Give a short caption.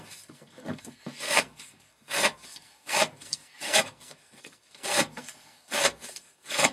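A Glock FM 78 knife's steel blade.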